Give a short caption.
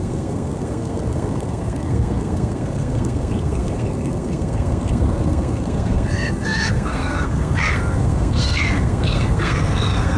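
Wind rumbling on the microphone throughout.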